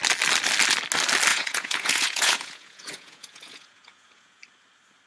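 Audience applauding, a dense crackle of many hands for about three seconds that then dies away.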